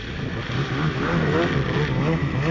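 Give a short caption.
Arctic Cat Sidewinder B-TX snowmobile's turbocharged three-cylinder engine under hard throttle on a hill climb, its note wavering as the revs rise and fall.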